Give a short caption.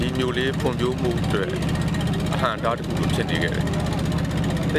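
A man talking in Burmese over the steady, low drone of a motorboat's engine.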